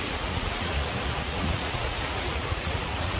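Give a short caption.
Ocean surf washing against the shore in a steady rush, with wind buffeting the microphone and adding a low rumble.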